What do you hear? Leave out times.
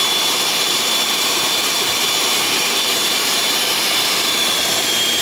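Electric hand mixer running steadily, its beaters whirring through cake batter, with a steady high-pitched whine from the motor.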